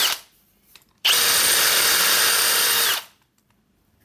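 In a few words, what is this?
power drill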